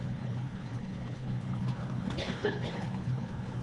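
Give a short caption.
Water running, its flow changing a few times, over a steady low hum, with a few short clinks and knocks.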